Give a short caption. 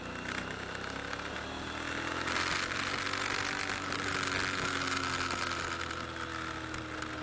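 Motorcycle engine running under way, its pitch rising and falling as the bike speeds up and slows through the bends.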